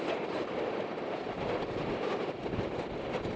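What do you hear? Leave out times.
Freight train of covered hopper cars rolling past, a steady rumble and clatter of steel wheels on the rails.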